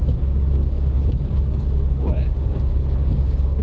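Steady low drone of a Citroën C4 Grand Picasso HDi diesel cruising at motorway speed, about 118 km/h, heard from inside the cabin: engine and tyre noise on a wet road.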